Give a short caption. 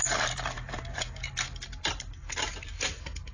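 A Brutfuner coloured pencil turned in a small handheld sharpener.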